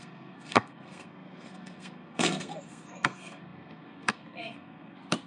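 Basketball hitting the paved driveway and the low hoop: five sharp thuds about a second apart, with a longer, louder hit a little before the middle.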